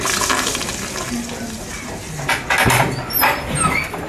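A steady rushing noise, then a quick cluster of sharp clicks and knocks past the halfway point as a door is unlatched and swung open.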